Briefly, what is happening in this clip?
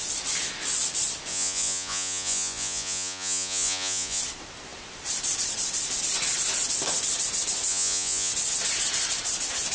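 Wet-sanding a plastic headlight lens by hand with a Rain-X headlight restoration kit sanding pad and lubricant spray: rapid back-and-forth scrubbing strokes.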